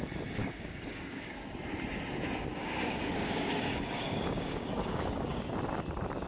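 Boeing 757-200 on final approach with gear down: the steady jet roar of its two Rolls-Royce RB211 turbofans with a faint whine, slowly growing louder as it nears. Wind rumbles on the microphone underneath.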